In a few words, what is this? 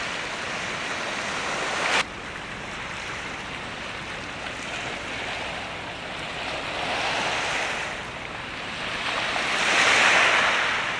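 waves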